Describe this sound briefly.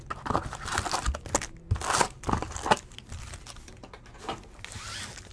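A 2015 Topps Valor football cardboard hobby box being torn open and its foil-wrapped packs pulled out: irregular rustling, crinkling and tearing with small clicks.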